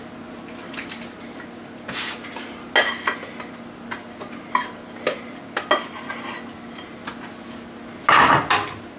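Stainless steel saucepan clinking and scraping as a sticky caramelised nut mixture is emptied out of it, with scattered light knocks and a louder clatter about eight and a half seconds in.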